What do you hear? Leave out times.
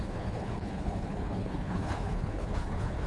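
Freight train departing.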